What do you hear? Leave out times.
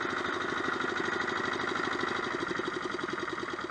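Agria 1900 walk-behind tractor engine running steadily with a rapid, even firing beat while it pulls a homemade cultivator.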